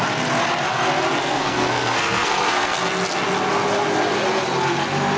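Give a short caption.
A pack of super late model race cars at full racing speed on a short oval track. Their V8 engines overlap, each rising and falling in pitch as the cars pass and go around the turns.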